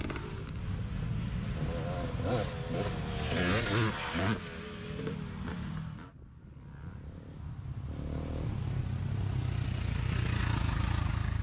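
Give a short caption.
Dirt bike engines revving and accelerating as several riders pass one after another, the pitch rising and falling with the throttle and gear changes.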